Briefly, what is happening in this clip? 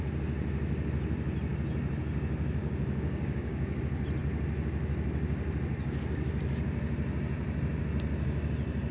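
A steady low mechanical drone, like an engine or motor running at constant speed, with a thin high steady whine above it.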